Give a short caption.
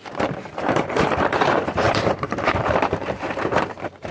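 Action-figure packaging being worked open by hand: the clear plastic window and cardboard box crinkling and crackling in a busy run of small snaps and rustles.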